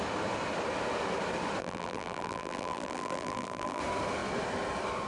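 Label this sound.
electric train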